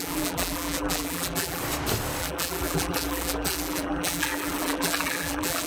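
Aerosol spray paint can hissing steadily as paint is sprayed onto a masked metal part.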